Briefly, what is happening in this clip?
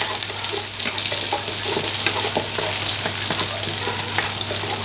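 Chopped garlic and chili sizzling in hot oil in a wok.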